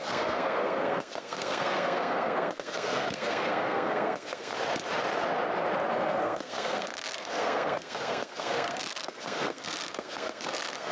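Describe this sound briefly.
Fireworks display: a continuous barrage of shells bursting.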